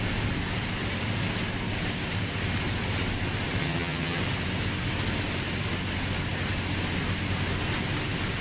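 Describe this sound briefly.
Steady hiss of water spraying and running through a shrimp cutter's rotating drum sieve, over the constant low hum of the boat's engine.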